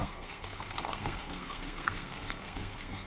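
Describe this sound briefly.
Wire whisk stirring thick cherry barbecue sauce in a stainless steel saucepan, scraping round the pan with scattered light clinks of the wires against the metal as the sauce thickens.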